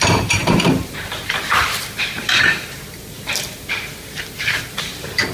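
Drinking glasses being set into a dishwasher's upper wire rack: a run of sharp clinks and rattles of glass against the rack, loudest in the first three seconds, then lighter ticks.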